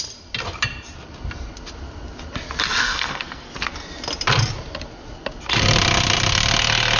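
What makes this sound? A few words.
impact wrench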